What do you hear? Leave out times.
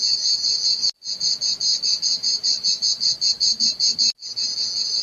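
Insect chirping outdoors in a high-pitched, rapid, even pulse, with a few brief breaks where it drops out completely.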